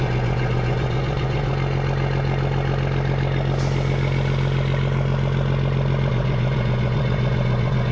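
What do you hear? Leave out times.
Engine idling steadily: a constant low hum that holds the same pitch throughout.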